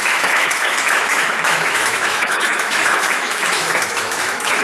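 Audience applauding, a dense crackle of many hands clapping at once.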